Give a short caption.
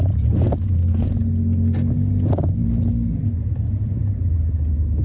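Steady low engine and road rumble inside the cabin of a 1997 Chrysler Sebring on the move.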